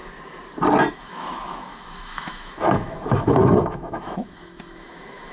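Several dull knocks and clunks of things being handled and set down on a wooden workbench: one about a second in, and a louder cluster around two and a half to three and a half seconds in.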